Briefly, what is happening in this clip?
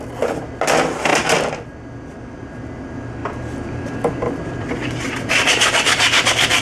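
An 80-grit sanding belt held in the hand and rubbed over the edges of laser-cut plywood, taking off rough, flaking edges. It comes as separate short strokes.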